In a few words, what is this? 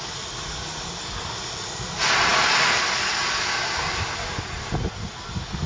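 steam locomotive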